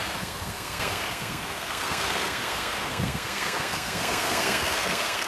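A steady rushing noise, surging and ebbing every couple of seconds, beginning to fade out near the end.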